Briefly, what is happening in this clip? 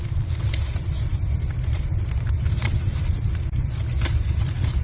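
Steady low rumble on the nest-box microphone, with scattered scratches, scuffs and wing rustles as American kestrel nestlings scramble and mantle over prey on the wood-chip floor.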